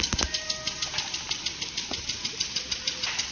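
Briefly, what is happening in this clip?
Irrigation impact sprinkler ticking in a fast, even rhythm over the hiss of its water spray.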